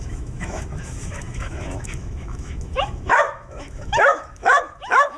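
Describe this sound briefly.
Dogs barking in quick runs of sharp barks, about five or six to a run.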